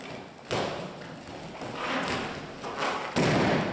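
Thuds and cloth rustling as an aikido partner is thrown with a kotegaeshi wrist throw and falls onto foam mats. The loudest thud, his landing, comes about three and a half seconds in, after a first sharp thud under a second in.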